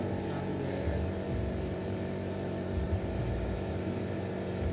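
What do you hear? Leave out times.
Pneumatic brad nailer firing six sharp shots in pairs as it drives brads into thin wooden slats.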